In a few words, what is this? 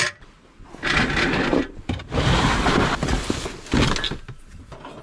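handling noise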